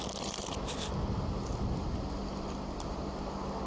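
Plastic bun wrapper crinkling and rustling in the first second as a soft filled bun is bitten into, then faint chewing over a steady low hum.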